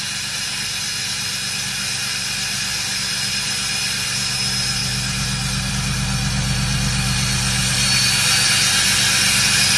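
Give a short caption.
Dodge Ram diesel pickup idling after a cold start, a steady low engine note with a high, steady whine over it that sounds like a jet engine.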